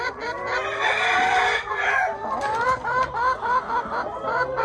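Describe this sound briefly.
A flock of brown laying hens clucking and calling around their nest boxes, many short calls overlapping one another.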